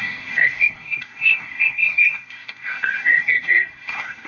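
A person whistling a short tune in two phrases of held notes, the second rising and then falling. Light clicks of tie wire being twisted around steel reinforcing bars with a hand hook tool come in between the notes.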